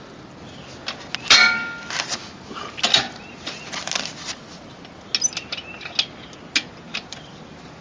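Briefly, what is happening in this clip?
Irregular clicks, clacks and metallic clanks of folding fat-tyre e-bikes being unfolded and set up, as frame hinges and handlebar stems are swung into place and latched.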